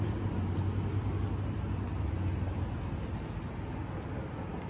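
Road traffic noise with a nearby motor vehicle's steady low engine hum, which fades away about halfway through.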